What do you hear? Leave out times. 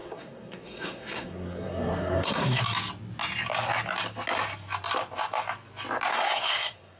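Metal clinks, rattles and knocks as the metal bar grille door is handled and fitted into the aluminium-framed front of a bird travel box.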